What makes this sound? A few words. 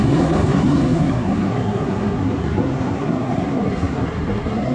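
bus engine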